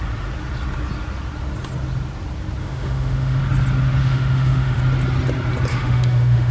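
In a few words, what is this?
motor hum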